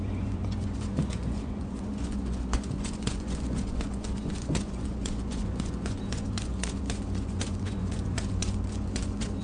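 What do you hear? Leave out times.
A quick, irregular run of light taps and scratches as a cat bats at a feather wand toy on a tabletop.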